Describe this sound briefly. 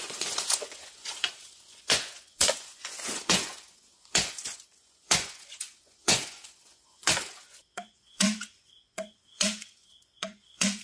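Knife chopping into a green bamboo tube.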